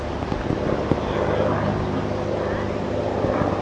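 A steady low hum with faint voices in the background, like a distant engine in open air.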